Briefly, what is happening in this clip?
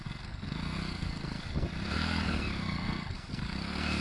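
Motorcycle engine revving.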